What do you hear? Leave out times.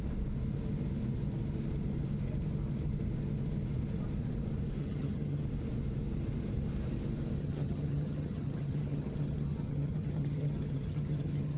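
Steady cabin noise inside a Boeing 737-800 taxiing on the ground, its CFM56-7B engines at idle: a constant low hum with several steady droning tones and a hiss over it.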